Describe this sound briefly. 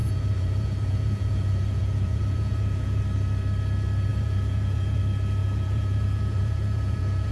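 Airbus H125 (AS350 Squirrel) helicopter in cruise flight, heard from inside the cockpit: a loud, steady low drone with several steady whining tones over it.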